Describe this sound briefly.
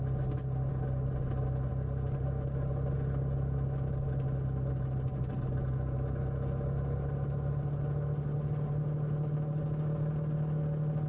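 Motorcycle engine running while riding.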